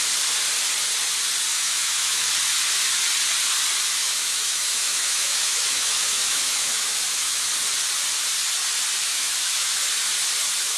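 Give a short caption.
Overhead shower spray hissing steadily as water rains down onto a horse standing in a water-filled bathing tank.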